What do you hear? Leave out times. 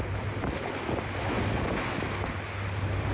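Wind buffeting the microphone over choppy open water, in uneven gusts, with a low steady engine drone underneath and some water splashing.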